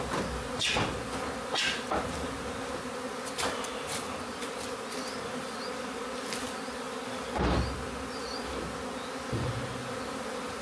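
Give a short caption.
Steady hum of a swarm of honey bees flying around an opened hive, with scattered sharp knocks of hive boxes and tools being handled.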